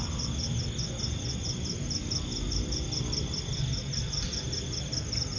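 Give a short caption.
Night insect chorus: crickets chirring in a steady, rapid, even high-pitched pulse.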